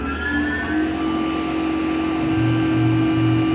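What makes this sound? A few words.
CNC mill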